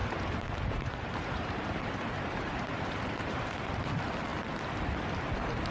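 Steady rain with a patter of sharp raindrop ticks, the two loudest about half a second in.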